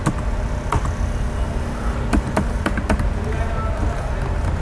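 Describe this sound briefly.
Computer keyboard keys clicking as a password is typed: separate keystrokes at irregular gaps.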